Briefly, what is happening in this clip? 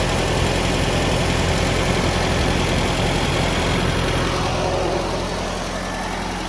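Nissan 720 pickup's four-cylinder engine idling steadily.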